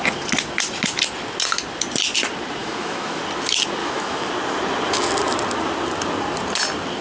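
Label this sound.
clicks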